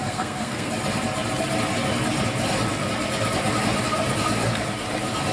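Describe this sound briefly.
1968 Dodge Dart GTS's V8 engine running as the car is driven at low speed, with occasional revs.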